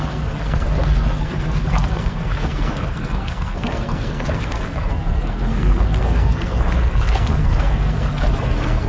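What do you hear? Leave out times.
Small waves washing and trickling over shoreline rocks: a steady, noisy wash with a low rumble underneath.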